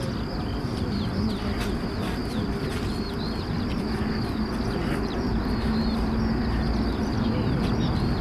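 Distant Airbus A380 jet engines running at taxi power, a low steady rumble with a hum that grows louder in the second half as the airliner turns onto the runway. Many small high chirps sound over it.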